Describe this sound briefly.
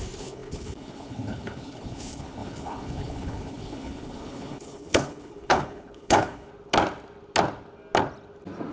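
A steady hum.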